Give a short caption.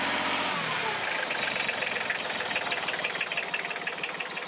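Lahman 30 skid steer's engine running steadily while the machine drives and turns.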